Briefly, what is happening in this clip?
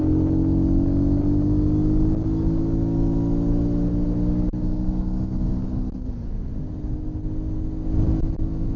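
Harley-Davidson MT350 motorcycle's single-cylinder four-stroke engine under way, heard through wind rush on a helmet camera.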